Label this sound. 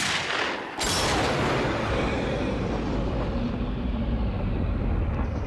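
gunshot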